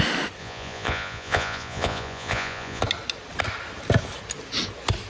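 Hatchet blade chopping into small pieces of wood, splitting them for fire kindling: a run of sharp, short chops at roughly two a second, starting about half a second in.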